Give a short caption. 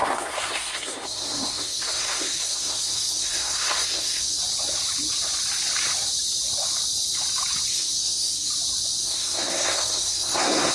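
Insects buzzing steadily in a high-pitched chorus.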